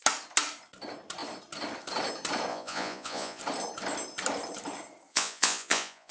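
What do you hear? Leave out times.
A restored long kitchen knife slicing through a sheet of paper in about seven separate hissing cuts.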